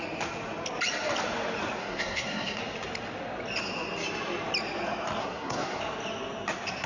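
Badminton rally: irregular sharp hits of rackets on a shuttlecock and shoes squeaking on the court floor, over steady background chatter from spectators.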